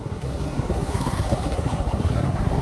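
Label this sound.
motorcycle engine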